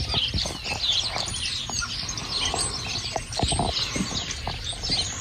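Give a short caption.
A flock of small birds, European starlings among them, chirping and chattering from overhead wires: many short, overlapping high calls and whistles with scattered clicks, over a faint low rumble.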